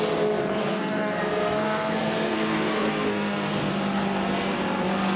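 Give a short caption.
Several mini stock race cars' four-cylinder engines running hard together on a dirt oval, a steady overlapping drone whose pitches rise and fall as the cars pass through the turns.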